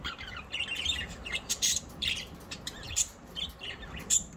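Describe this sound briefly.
A flock of budgerigars chirping and chattering without a break, many short calls overlapping one another.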